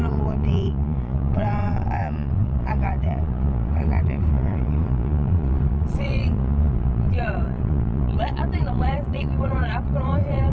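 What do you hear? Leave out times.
Steady low rumble of road and engine noise inside the cabin of a moving car, with faint voices over it.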